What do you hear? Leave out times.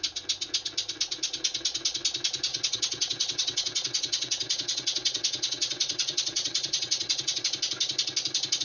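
Basset-Lowke Tangye model steam engine running on compressed air.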